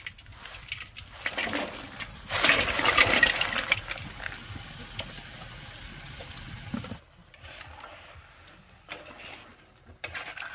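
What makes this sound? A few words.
water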